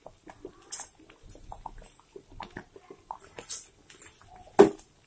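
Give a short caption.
Thick wheat-flour payasam bubbling in an aluminium pot: faint, irregular wet plops and pops as bubbles burst through the simmering mixture.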